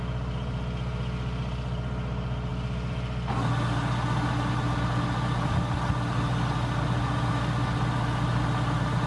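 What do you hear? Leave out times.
Diesel engine of a Kubota combine harvester running steadily.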